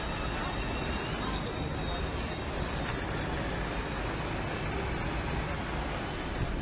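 City street traffic: road vehicles, including cars and buses, running past in a steady noise, with indistinct voices mixed in.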